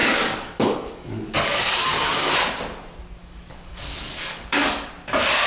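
A 6-inch steel drywall knife scraping joint compound (concrete fill mixed with a little regular mud) along the drywall seam and mud pan, in about five separate strokes. The longest stroke falls around one and a half seconds in, and there is a quieter gap before the last strokes.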